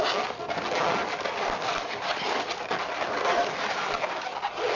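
Latex twisting balloons squeaking and rubbing against each other as a small black pinch-twist bubble is wrapped around a joint of a white balloon sculpture, with short squeals and small clicks.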